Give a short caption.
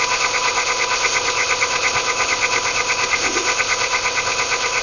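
Gantry laser engraver running as its head travels over the wood: a steady whine from the motors in several fixed tones, over the hiss of the laser module's cooling fan.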